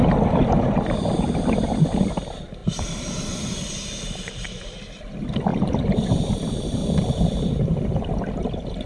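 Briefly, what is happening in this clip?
Scuba diver breathing underwater through a regulator.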